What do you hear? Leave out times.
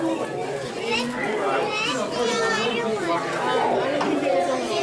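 Crowd chatter: many overlapping voices of adults and children talking and calling out at once.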